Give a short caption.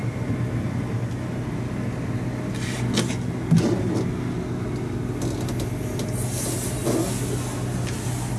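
Wooden cabinet and closet doors being handled and opened, giving a few knocks and clacks.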